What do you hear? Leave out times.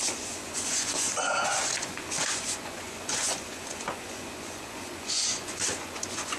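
Cardboard shipping box and paper being handled: scattered rustles, scrapes and light taps.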